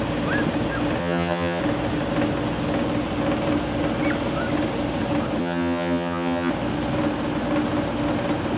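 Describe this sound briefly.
A steady machine hum, a motor running without change, with a low drone and a higher tone held above it.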